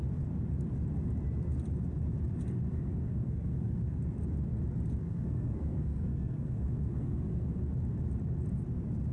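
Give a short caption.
Steady low rumble heard inside the cabin of a Finnair Airbus A340-300 climbing out after takeoff: its four CFM56 engines running with air rushing past the fuselage.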